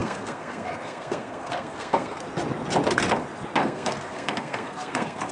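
Indistinct chatter of nearby people, with scattered sharp clicks and knocks.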